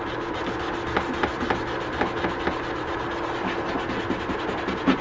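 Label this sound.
rubbing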